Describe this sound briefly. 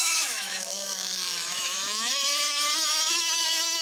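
Radio-controlled catamaran racing boat with a three-blade propeller running at speed with a high, steady motor note.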